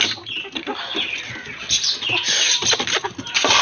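Metal latch and wire-mesh coop door clicking and rattling as it is opened, then dry grain rattling as it is poured into the chickens' feeder, heaviest near the end.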